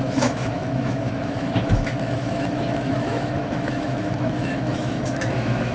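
Handheld battery milk frother whirring steadily while it mixes chocolate syrup into cold milk in a glass, with a few light knocks against the glass.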